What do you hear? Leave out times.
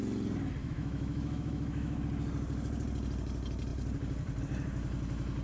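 Can-Am Outlander XMR 1000 ATV's V-twin engine, fitted with a Big Gun aftermarket exhaust, running steadily at low throttle.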